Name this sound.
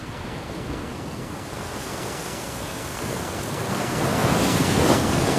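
ocean waves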